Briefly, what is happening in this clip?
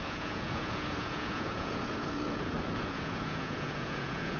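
A KTM motorcycle's engine, heard from on board at speed, pulling through the gears. Its pitch climbs in long stretches and drops back at each shift, under a constant rush of wind on the microphone.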